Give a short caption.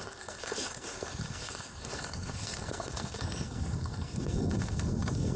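Vehicle driving on a loose gravel road.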